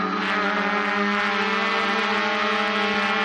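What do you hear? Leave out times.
DJI F550 hexacopter's six motors and propellers buzzing steadily in flight, heard close up from a camera mounted on the frame.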